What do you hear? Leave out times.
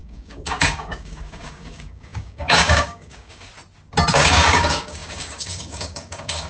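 Kitchenware being handled: a string of separate clatters, knocks and clinks of metal utensils and a frying pan with a glass lid being picked up and set down.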